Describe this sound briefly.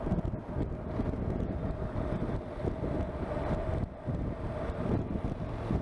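Honda NC750X parallel-twin motorcycle riding along, its engine running under a steady hum with heavy wind buffeting on an on-board microphone that has slipped down.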